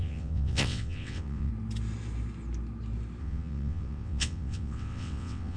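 A steady low hum with a few sharp clicks of hand crimpers being handled and snapped on a wire, the loudest a little past the middle.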